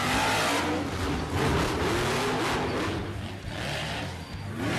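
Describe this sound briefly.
Electric Losi LMT RC monster truck's motor and drivetrain whining, rising and falling in pitch with each burst of throttle, with hiss from the tyres spinning on gravel.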